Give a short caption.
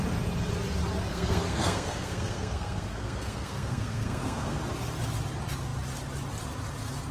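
Steady low rumble of street traffic and motorbikes, with a few faint clicks.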